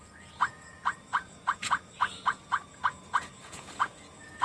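A series of about a dozen short, sharp chirps, roughly three a second and unevenly spaced, from a small animal.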